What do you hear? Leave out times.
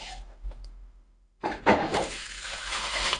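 Small cardboard box being opened by hand and a photocell with its plastic parts taken out: crinkling and tearing of packaging.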